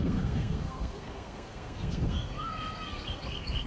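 Small birds calling in the scrub: a quick series of high chirps, about five or six a second, through the second half, with a short whistled note among them. Two bursts of low rumbling noise, at the start and about halfway, are louder than the birds.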